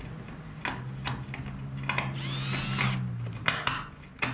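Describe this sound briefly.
Cordless drill running a step bit through the steel frame rail of a flatbed, enlarging a hole toward 3/4 inch.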